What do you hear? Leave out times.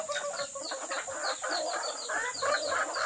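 A flock of chickens clucking and pecking at scattered feed on bare ground, a dense patter of pecks and calls.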